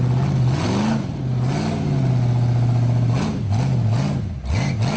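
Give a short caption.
Rock buggy engines idling and revving in repeated quick blips, the pitch rising and falling as the buggies climb a steep rock ledge trail under load.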